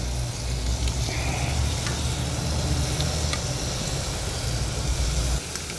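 Marinated chicken wings sizzling on the hot grates of a gas grill, a steady hiss as more wings are laid on, with a few light clicks. The sizzle shows the grate is properly hot.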